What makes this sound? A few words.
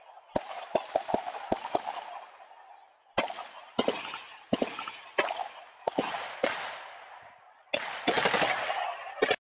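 gunfire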